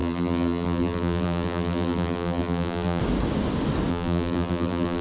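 Steady rush of fast, foam-covered river current.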